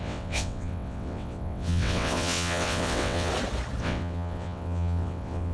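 Crocodiles splashing and churning the water of their pool while being fed, in one loud burst of splashing about one and a half seconds in that lasts about two seconds and then dies down.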